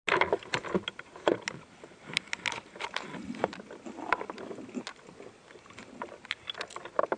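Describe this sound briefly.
Water gurgling and swishing around a camera held just below the sea surface, in irregular splashy bursts.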